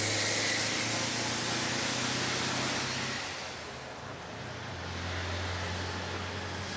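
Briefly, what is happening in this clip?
A Liaz Dakar race truck's diesel engine pulls away up the hill and fades.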